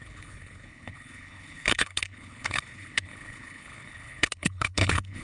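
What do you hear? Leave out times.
Enduro motorcycle engine running and revving on a rough dirt trail.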